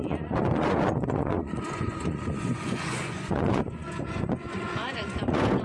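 A motor vehicle running during a ride, with wind buffeting the microphone in loud, uneven gusts. A short wavering pitched sound, like a voice, comes about four and a half seconds in.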